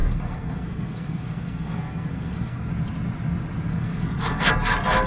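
Rapid back-and-forth metal rasping at the hub and shaft of an old, rusty condenser fan motor, as the fan blade is worked loose. It starts about four and a half seconds in, after a quieter stretch with only a low hum.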